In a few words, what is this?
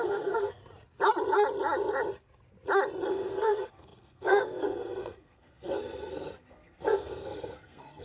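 dog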